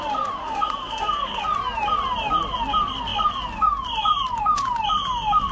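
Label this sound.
siren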